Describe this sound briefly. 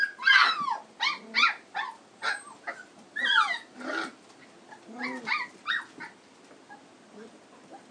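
Three-week-old Standard Poodle puppies whimpering and squeaking in short, high calls that come in bunches.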